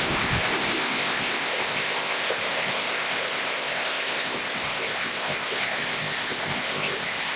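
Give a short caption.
Shallow creek water running over flat sandstone slabs and small rocky drops: a steady, even rush of flowing water.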